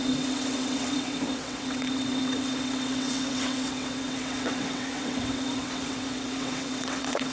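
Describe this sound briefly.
A steady low-pitched hum holding one flat pitch, swelling and fading in strength.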